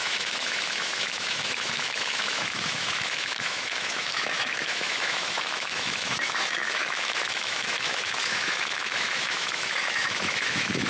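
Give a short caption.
Batter-coated chicken pieces deep-frying in hot oil: a steady crackling sizzle full of small pops.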